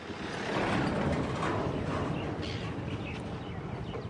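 A Mahindra Bolero pickup truck passing close by, its engine and tyres on the paved lane. The sound is loudest about a second in, then slowly fades as it goes away.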